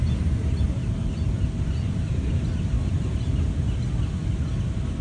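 Open-air ambience: a steady low rumble, with faint short bird chirps scattered through it.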